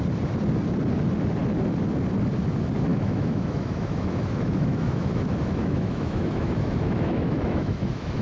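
Steady wind buffeting the camcorder's microphone, mixed with the wash of surf breaking on the beach.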